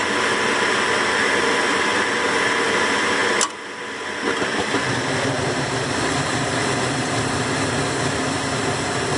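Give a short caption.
Lennox G40UH gas furnace with its draft inducer motor running steadily.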